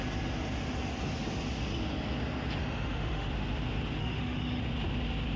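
Steady drone of a concrete boom pump running as it places concrete, with a faint low hum and no breaks.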